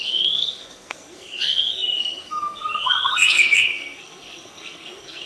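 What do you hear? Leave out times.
Birds chirping.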